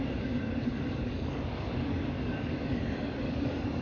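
Autorack cars of a freight train rolling past, a steady, unbroken rumble of steel wheels on the rails.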